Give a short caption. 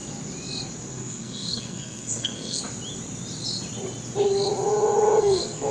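Rainforest ambience.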